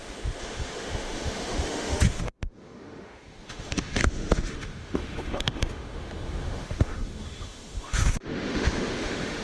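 Surf washing onto a sandy beach with wind on the microphone. The sound drops out for a moment about two and a half seconds in, then goes on with scattered knocks and one loud knock near the end.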